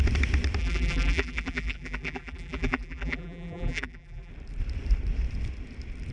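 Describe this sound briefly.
Wind buffeting a helmet camera's microphone on a fast downhill run, with the hiss and crackle of fresh powder snow under the rider's gear.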